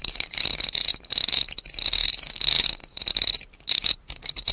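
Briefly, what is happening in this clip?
Close-miked ASMR trigger sounds.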